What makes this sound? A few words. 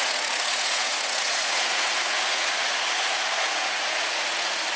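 tractor engine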